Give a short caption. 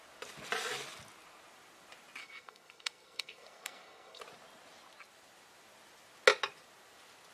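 A metal spoon scraping and clinking against a metal cooking pot and glass jars as thick jam is spooned into the jars, with scattered knocks as the jars are set down on a wooden table.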